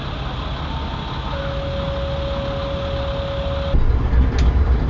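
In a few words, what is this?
train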